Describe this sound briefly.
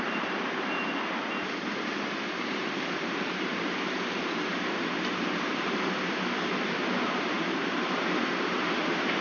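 Steady hiss of distant city traffic.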